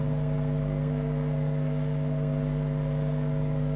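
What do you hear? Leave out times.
Steady electrical mains hum, a low buzz that never changes, with no speech or other sound over it.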